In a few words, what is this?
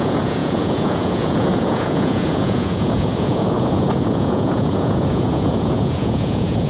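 stream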